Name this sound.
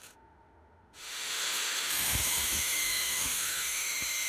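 angle grinder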